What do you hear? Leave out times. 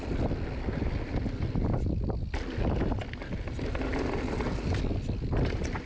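Wind noise rushing over an action camera's microphone as a Marin Mount Vision 8 mountain bike rolls fast down a dirt singletrack, mixed with tyre noise on the dirt. It swells and dips unevenly with the riding.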